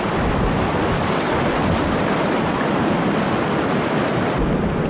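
Steady rushing of river rapids: whitewater running past a packraft. The hiss turns duller abruptly near the end.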